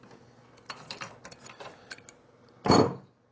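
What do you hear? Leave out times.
Spark plug being worked out of a small two-stroke motorcycle cylinder head with a metal wrench: irregular metal clicks and clinks from the tool.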